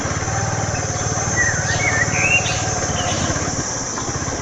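Motorcycle engine running steadily at low speed, with insects droning at a steady high pitch in the background and a bird's short warbling call about two seconds in.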